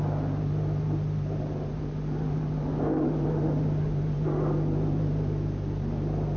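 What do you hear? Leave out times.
A steady low electrical hum, with irregular swells of sound rising and falling over it.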